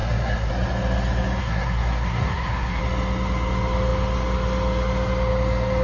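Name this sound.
freight train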